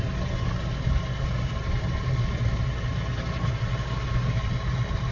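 A steady low motor hum with a few held tones, like an engine idling, over the even rush of water from a garden hose filling a bass boat's livewell.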